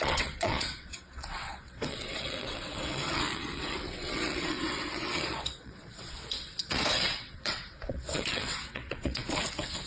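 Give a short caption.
Rope of green slime being sliced with a thin craft blade.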